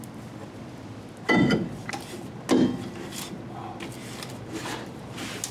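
New rear brake drum going on over the shoes of a 2001 Toyota Corolla: two sharp metallic clunks with a brief ring, about one and a half and two and a half seconds in, then the drum turned by hand with the freshly adjusted shoes lightly dragging against it, the light drag that shows the adjustment is right.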